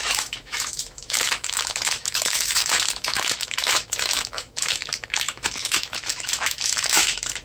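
Foil blind-box bag being crinkled and crumpled between the hands close to the microphone: a dense, continuous run of sharp crackles.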